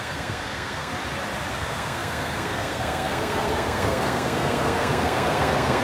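Shonan Monorail suspended train running on its overhead track: a steady rushing rumble that grows louder, with a faint whine rising slightly in pitch over the second half.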